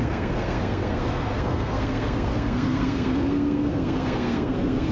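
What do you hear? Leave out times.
450cc four-stroke motocross bike's engine revving up and backing off again and again as it is ridden around a dirt track.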